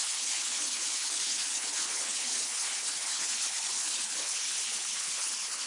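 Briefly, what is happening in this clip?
Small waterfall cascading over stepped rock ledges: a steady, loud rush of falling water.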